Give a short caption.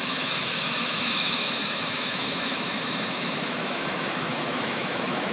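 Eurocopter EC135 trauma helicopter's turbine engines running on the ground: a steady hiss with a thin high whine.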